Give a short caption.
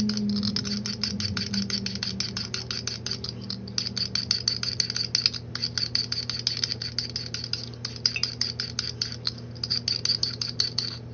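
A kitchen knife cutting a carrot on a cutting board.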